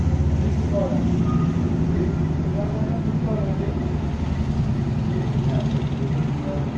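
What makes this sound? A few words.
vehicle engine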